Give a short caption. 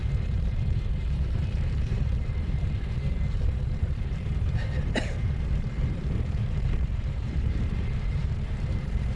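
Steady low rumble of wind buffeting the microphone and bicycle tyres rolling over a paver-block path while riding.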